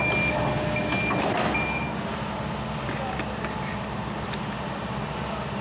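Reversing alarm on construction machinery, a single-pitch beep repeating over the low running of its engine; the beeping stops about one and a half seconds in, leaving the engine hum and a few faint high chirps.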